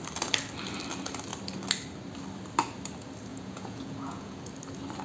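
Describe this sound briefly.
Close-up biting and chewing of dry eating chalk: many crisp, sharp crunches at irregular intervals, over a steady low hum.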